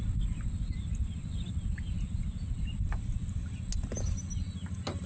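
Open river ambience: a low, uneven rumble under a steady high-pitched whine, with scattered faint bird chirps and two sharp clicks a little past the middle.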